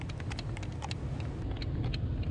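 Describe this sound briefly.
Steady low wind noise on the microphone, with scattered light clicks from hands handling tackle.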